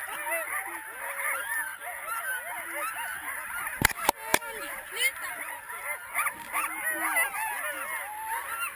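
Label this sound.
sled dogs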